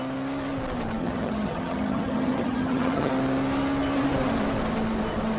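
Car engine accelerating hard. Its note climbs steadily and drops sharply twice as it shifts up through the gears.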